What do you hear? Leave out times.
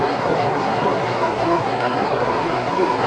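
American Pacemaker engine lathe running steadily with its large chuck spinning the workpiece, a constant hum and whine from the spindle and gearing, with no cut being taken yet.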